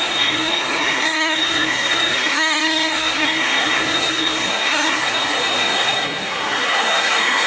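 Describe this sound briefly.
Airbus A330-300's CF6-80 turbofan engines running at low taxi power: a steady rushing jet noise with two high steady whining tones.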